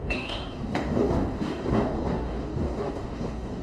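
Steady rumbling background noise of an outdoor batting cage arena, with a few faint knocks and a brief high squeak about half a second in.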